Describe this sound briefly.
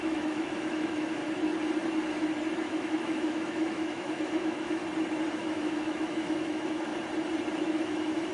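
Well-used Chinese metal lathe running, taking a turning cut on a cast aluminium workpiece.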